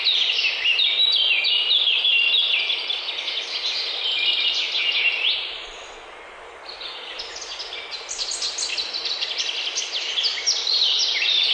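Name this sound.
birds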